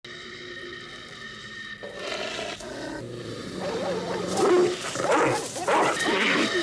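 Film soundtrack: a steady low drone, then a dog growling and snarling, growing louder and loudest near the end.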